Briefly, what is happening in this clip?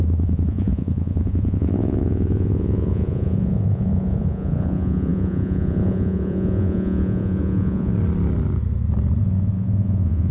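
Side-by-side UTV engine running under load, its pitch rising and falling with the throttle, with a few short knocks and clatter.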